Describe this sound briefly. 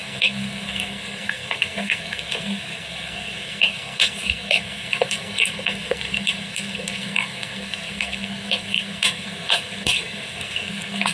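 A metal spoon stirring thick spice paste in a plastic bowl: irregular clicks and taps of the spoon against the bowl, some louder than others, over a faint steady hum.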